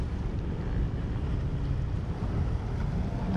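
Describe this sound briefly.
A large motor yacht's engines running as it cruises past at speed.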